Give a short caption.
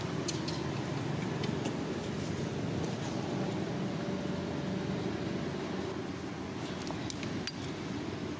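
Steady low background hum, engine-like.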